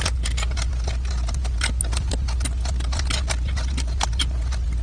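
Small plastic sewing clips (Wonder Clips) clicking and tapping as they are picked up off a table and clipped along the edges of a vinyl bag handle: an irregular run of many small clicks over a low steady hum.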